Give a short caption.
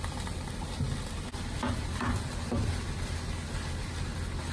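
Rice frying in a pan, sizzling steadily while a metal spoon stirs it, with a few sharp knocks of the spoon against the pan.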